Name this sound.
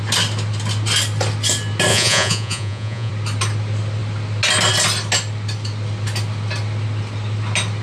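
kitchen sink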